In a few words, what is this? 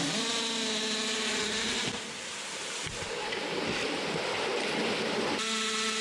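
cordless drill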